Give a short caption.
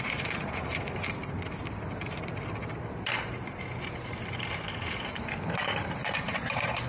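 Skateboard wheels rolling on concrete.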